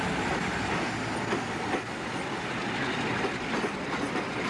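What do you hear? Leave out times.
British Rail Class 47 diesel locomotive's Sulzer V12 engine running steadily as it draws its coaches along the platform.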